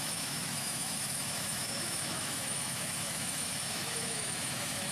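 Engines of a free-class pulling tractor running loudly and steadily.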